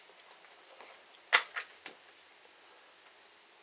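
Blitz chess move with wooden pieces: a piece is set down on the board and the chess clock is pressed, giving three sharp clicks within about half a second, the first the loudest, about one and a half seconds in.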